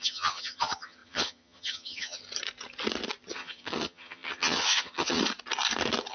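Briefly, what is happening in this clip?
Hard ice cubes crunched and chewed, close-miked: a dense, irregular run of sharp cracks and crunches with short pauses between mouthfuls.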